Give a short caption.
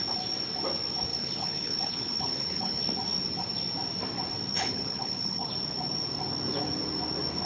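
Outdoor insect drone, a steady high-pitched tone.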